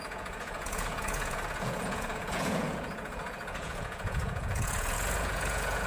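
Tractor diesel engine running as the tractor moves off and turns with its trolley, with a JCB backhoe loader's engine running nearby. A single loud, brief burst of noise comes about two and a half seconds in. The low engine sound grows stronger from about four seconds in.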